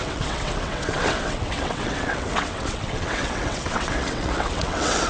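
Soft footsteps of a person walking along a dirt path at a steady walking pace.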